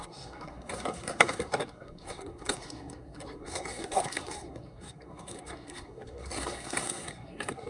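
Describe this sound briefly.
Puppy eating from a metal bowl on a concrete floor: irregular clicks and scrapes as the bowl is nudged and knocked, with chewing and lapping.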